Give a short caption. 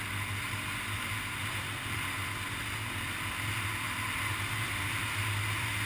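Snorkelled ATV engine running at speed, with steady wind noise on the microphone.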